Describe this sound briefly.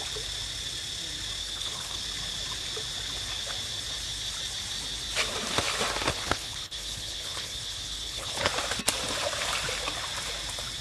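Water trickling and splashing as macaques move through a shallow pool, with several sharper splashes. A steady high insect drone sounds behind the water.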